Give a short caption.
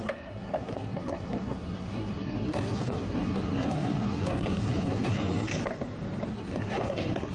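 Handling noise from a traffic light housing and its signal cable being worked by hand.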